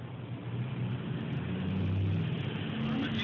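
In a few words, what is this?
traffic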